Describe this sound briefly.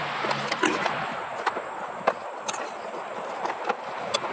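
Stiff wire and a taped power cable being worked through a hole in a plastic kayak deck: scattered light clicks and scrapes, about eight in all, over a steady hiss.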